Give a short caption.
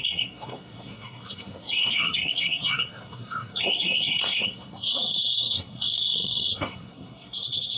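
A songbird singing a long run of varied phrases.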